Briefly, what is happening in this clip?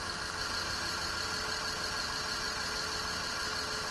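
Car engine idling steadily and faintly, with an even hiss.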